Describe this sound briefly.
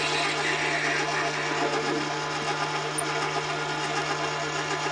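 Metal-cutting machine tapping a thread into a brass workpiece with a machine tap: a steady low motor hum under the whirr of the spindle and cutting.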